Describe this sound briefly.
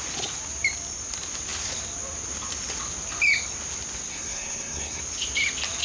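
Insects droning steadily at a high pitch.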